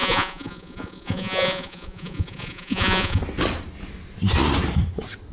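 A dog sneezing four times in a row, about a second and a half apart, each a short sharp burst of air, with a couple of smaller sneezes just after the third and fourth.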